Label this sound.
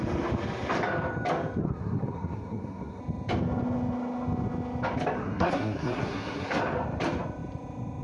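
brick machine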